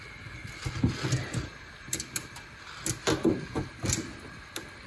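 Scattered small clicks and taps of a thin screwdriver against a gas hob's control valve spindle and panel, as the low-flame (simmer) adjusting screw is being reached for.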